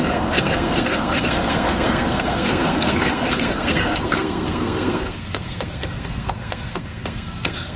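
Metal ladle scraping and clanking in a wok as chow mein noodles are stir-fried over a gas wok burner, with a steady rushing sound under the strokes. About five seconds in the rushing drops away, leaving sharp, separate ladle clanks.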